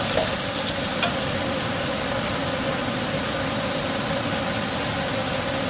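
An egg frying in hot oil in a wok, a steady sizzle, with a few light clicks of a metal spatula against the wok, the sharpest near the end.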